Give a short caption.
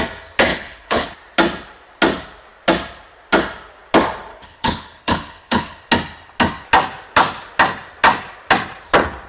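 A hammer striking nails into the timber roof rafters: about thirty sharp blows, each with a short ringing decay.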